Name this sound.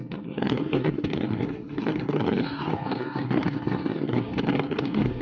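fireworks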